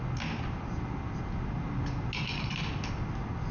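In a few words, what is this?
socket wrench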